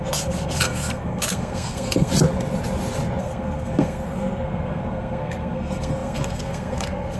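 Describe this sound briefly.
A deck of cards being shuffled and handled by hand: irregular crisp snaps and flicks of card against card, with a couple of louder knocks, over a steady faint hum.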